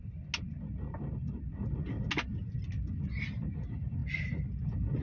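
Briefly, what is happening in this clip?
Car driving slowly, heard from inside the cabin: a steady low rumble of engine and road, with a few sharp clicks.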